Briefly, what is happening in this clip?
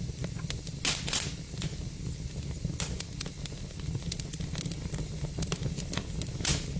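Fireplace fire crackling: irregular sharp pops and snaps over a steady low rumble.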